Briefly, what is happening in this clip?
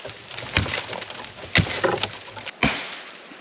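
Wood being chopped.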